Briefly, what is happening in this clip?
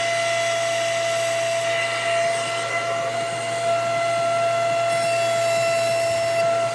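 Table-mounted router running at speed with a steady high whine, with a dust collector running as well. The sound swells in stretches as the wooden box side is fed past the bit to cut the hinge mortises.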